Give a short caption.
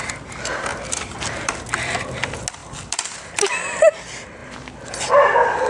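Computer keyboard being bashed and broken: irregular plastic clacks and knocks of the case and keys.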